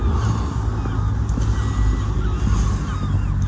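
Birds calling in the distance, many short faint calls, over a steady low rumble of wind on the microphone.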